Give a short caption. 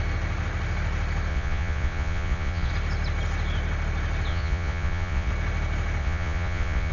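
Simulated diesel truck engine sound running steadily.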